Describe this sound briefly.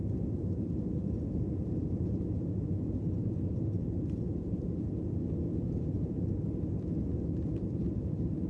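Airliner engine noise during takeoff and climb, heard from inside the passenger cabin: a loud, steady low rumble.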